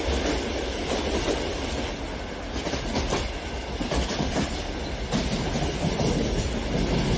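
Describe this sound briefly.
Large-scale electric model passenger train rolling along garden track with a steady rattle of wheels on rails.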